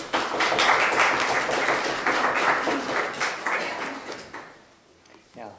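Audience applauding, a dense patter of many hands clapping that begins just after the start and dies away about four to five seconds in.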